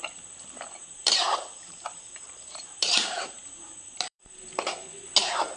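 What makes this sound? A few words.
spatula and wok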